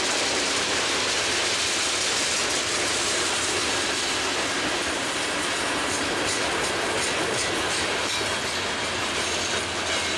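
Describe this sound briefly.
Freight cars of a long mixed freight train (tank cars, covered hoppers, lumber flatcars) rolling past at speed. Steel wheels make a steady rushing rumble on the rail, with a clickety-clack of wheelsets.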